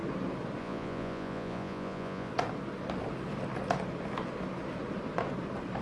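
Steady background hiss and hum, with about six short, sharp clicks or taps spread through the second half.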